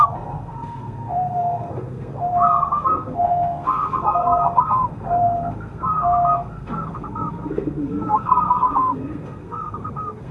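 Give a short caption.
Zebra dove cooing.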